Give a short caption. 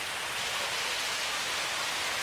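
Small ocean waves washing into the shallows and onto the shore, a steady hiss of water.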